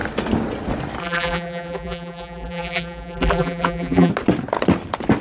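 Footsteps of someone in flip-flops going down concrete steps and onto a concrete path: a quiet shuffle, then a quick run of sharp slapping steps starting about three seconds in.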